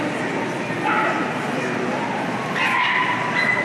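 Dogs yipping and whining over the steady chatter of a crowded, echoing exhibition hall, with short high-pitched calls about a second in and again near three seconds.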